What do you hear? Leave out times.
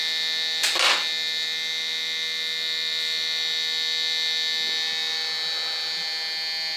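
Small electric cold-smoke generator's air pump running with a steady hum, blowing smoke through its hose into the covered dish.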